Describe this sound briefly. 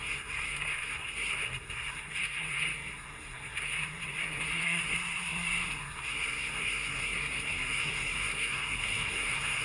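A vehicle engine running at steady revs, its pitch dropping sharply several times, over a steady high hiss.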